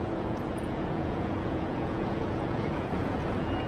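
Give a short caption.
Steady background din of a busy railway station train shed.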